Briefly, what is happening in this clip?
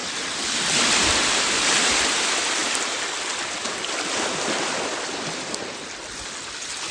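Sea surf washing on a pebble shore.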